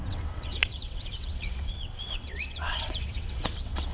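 Outdoor birdsong: many short chirps that rise and fall, over a steady low rumble. There is one sharp click about a second in.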